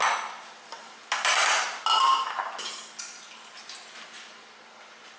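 Metal kitchen utensils clattering and clinking on a stone countertop: three sharp knocks in the first two seconds, the last ringing briefly, then only faint handling.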